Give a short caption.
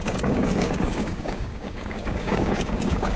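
Enduro mountain bike descending a rough dirt and rock trail: tyres rolling and crunching over dirt and stones, and the bike rattling over bumps, swelling and easing with the terrain, with wind noise on the microphone.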